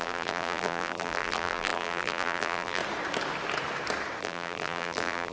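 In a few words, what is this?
applause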